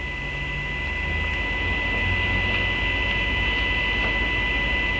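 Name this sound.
electrical hum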